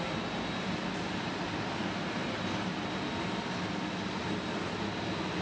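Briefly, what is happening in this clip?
Steady whirring and hum of a shrink-wrapping line running: a corner film sealer and its shrink tunnel with blower and conveyor.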